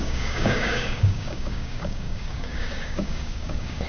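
A man at a microphone, choked up, sniffling and breathing as he composes himself before speaking, with a few faint short sniffs over a low steady hum.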